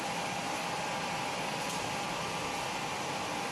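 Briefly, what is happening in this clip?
Label finishing machine with a silk screen print unit running.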